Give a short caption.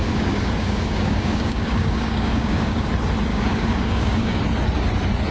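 Steady low rumble of bus engines idling, unbroken throughout.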